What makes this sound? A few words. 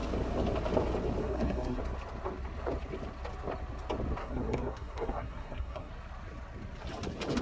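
heavy machinery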